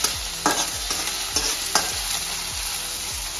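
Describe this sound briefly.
Sliced onions and chillies frying in oil in a wok, sizzling, while a metal spatula stirs them and scrapes and taps against the pan.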